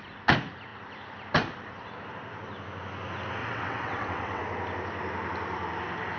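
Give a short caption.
A brief loud rush of noise that cuts off sharply.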